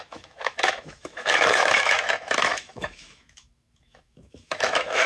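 Plastic shapes rattling and clattering inside a hollow Green Toys plastic shape-sorter ball as it is shaken, in two bouts of about a second and a half each, with a few separate plastic clicks and knocks before the first.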